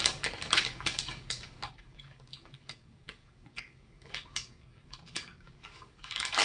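Plastic candy bag crinkling and crackling as it is handled, dense at first, thinning to scattered crackles, then picking up again near the end.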